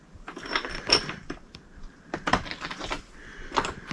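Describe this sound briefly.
Footsteps crunching on loose rock and gravel, irregular steps each made of several sharp little clicks.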